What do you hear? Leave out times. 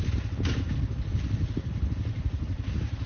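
Skid steer engine running steadily under load while its brush-cutting attachment mows through brush, with frequent sharp cracks and snaps of sticks and stems being cut and crushed.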